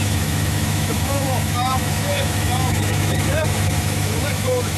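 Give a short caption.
Pressure washer's electric motor and W98 pump running steadily with the gun's trigger held, the pump working under pressure; a steady low hum.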